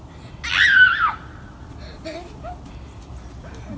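A small child's high-pitched squeal, its pitch wavering up and down, lasting under a second about a second in.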